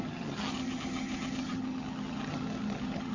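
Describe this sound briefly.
Motorcycle engines running and revving in a large group ride.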